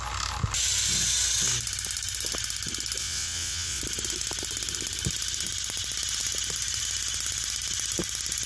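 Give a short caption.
Battery-powered Thomas & Friends toy train engines running on plastic track.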